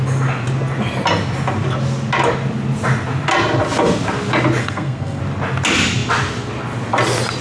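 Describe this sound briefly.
Steel pry bar levering against a MegaHitchLock Coupler Vault trailer coupler lock in an attempt to pry it off, giving about eight irregular metallic clanks and knocks as the bar shifts and bites, over a steady low hum.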